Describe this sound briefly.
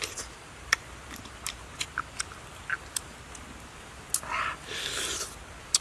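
A person eating roast meat with their hands.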